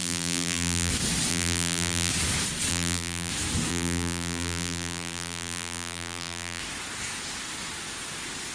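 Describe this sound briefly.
Heavy thunderstorm downpour: a steady hiss of rain, with low rumbles of thunder swelling and fading a few times.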